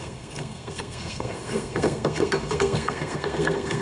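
Irregular metallic clicks and knocks of hands refitting the feed finger and cam parts on a Cook's Cat Claw bandsaw blade sharpener head, growing busier about halfway through, over a faint steady hum.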